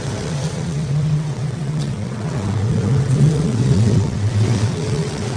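Low engine rumble of a road vehicle, swelling about halfway through and then easing off, as if it passes by.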